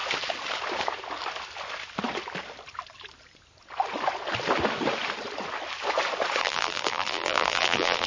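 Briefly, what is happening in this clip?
Dogs splashing and running through a shallow creek.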